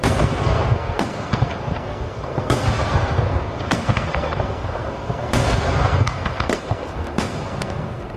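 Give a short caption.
Aerial fireworks display.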